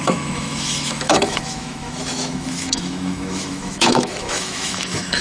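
Irregular knocks and clicks from handling the wooden case of a Seth Thomas weight-driven wall clock, two of them louder than the rest, about a second in and about four seconds in.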